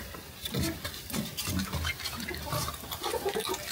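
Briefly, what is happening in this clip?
A pet raccoon eating a dry sushka bread ring: faint, irregular small crunches and clicks.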